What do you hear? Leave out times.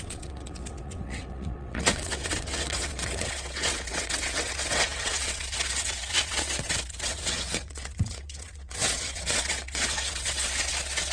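Kitchen handling sounds.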